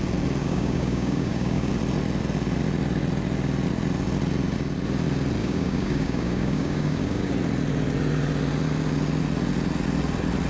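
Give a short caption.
Troy-Bilt Vortex 2890 three-stage snowblower running steadily under load, its engine and auger throwing snow out of the chute.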